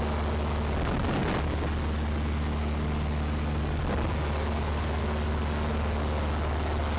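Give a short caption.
Cessna 172's piston engine and propeller droning steadily at cruise, heard loud inside the cabin.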